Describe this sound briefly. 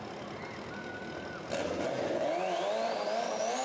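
Motorcycle engines revving at a drag strip start line.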